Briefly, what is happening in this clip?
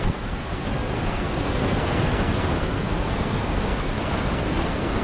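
Whitewater rapids rushing and churning around the bow of a canoe: a loud, steady roar of water.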